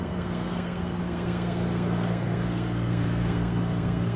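Cessna 152's four-cylinder piston engine and propeller droning steadily overhead, growing louder as the plane approaches.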